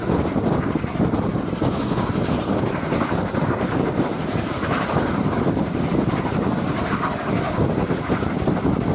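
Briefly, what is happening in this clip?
Steady rush of wind buffeting the microphone at an open carriage window, mixed with the train's running noise and the working of the AD60-class Beyer-Garratt steam locomotive 6029 at the head of the train.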